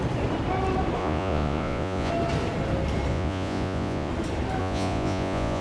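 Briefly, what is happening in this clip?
Busy train-station ambience heard from a moving escalator: a steady low rumble with overlapping voices and a few short pitched tones over it.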